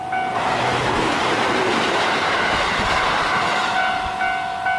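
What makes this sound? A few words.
train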